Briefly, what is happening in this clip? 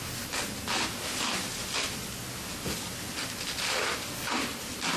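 Conforming bandage being drawn off its roll and wrapped around a padded limb: about ten faint, short rustles, each as a length of bandage is pulled off and laid on.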